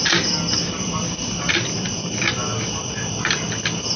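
Light metallic clicks and taps from clutch parts and a hand tool being worked on an opened motorcycle engine: one sharp click just after the start, then a few fainter taps. Crickets chirr steadily in the background.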